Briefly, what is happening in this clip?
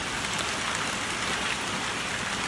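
Steady rain falling on a tin roof and on three balloons.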